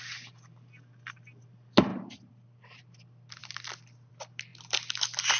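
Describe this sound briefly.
Hockey cards being handled on a tabletop.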